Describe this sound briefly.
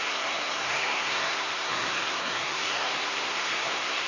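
KT-250B horizontal flow-wrap packing machine running at a steady, continuous mechanical noise.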